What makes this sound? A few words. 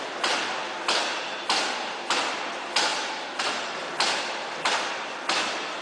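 forging hammer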